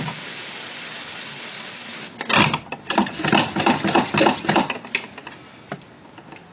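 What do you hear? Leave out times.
Water spray mister hissing steadily as the reptile enclosure is misted.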